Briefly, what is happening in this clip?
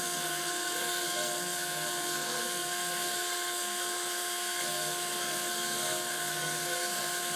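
Grizzly G0704 CNC mill running, its spindle-driven end mill cutting a Delrin sheet: a steady machine whine made of several held tones over a constant hiss.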